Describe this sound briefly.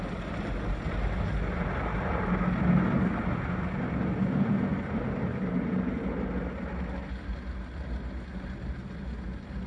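Automatic car wash heard from inside the car.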